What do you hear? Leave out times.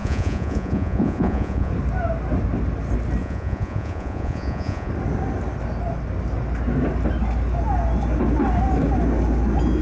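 Electric commuter train running, heard from the driver's cab: a steady low rumble.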